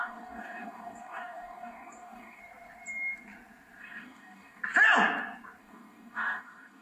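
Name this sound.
human voice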